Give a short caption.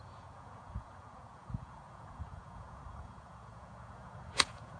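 Golf iron striking a ball off turf.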